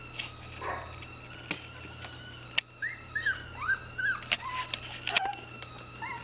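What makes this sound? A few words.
puppy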